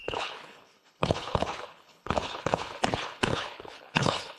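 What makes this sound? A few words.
pistol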